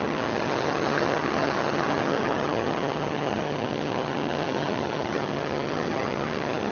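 Ocean surf breaking and washing up a sandy beach, a steady rush of noise.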